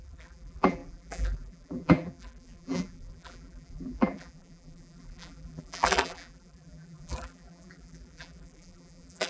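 Scattered light clicks and taps of small engine parts and tools being handled on a workbench while greased O-rings are pressed into the cylinder head's grooves, with a brief rustle about six seconds in.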